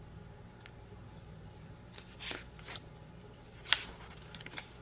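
Paper planner insert sheets rustling and flicking as they are leafed through and counted: quiet at first, then several short rustles in the second half, the sharpest about four seconds in.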